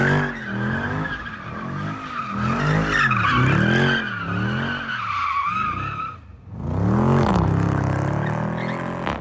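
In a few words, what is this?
car engine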